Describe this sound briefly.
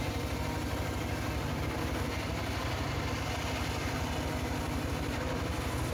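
Engine of a homemade mobile circular-saw rig running steadily.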